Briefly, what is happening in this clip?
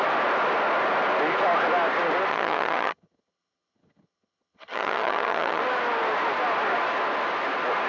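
CB radio receiver on channel 28 open on a weak long-distance skip signal.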